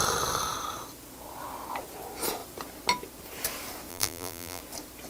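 A long breathy exhale after a shot of soju, fading over about a second. Then quiet chewing, with a few light clicks of a spoon against a ceramic bowl.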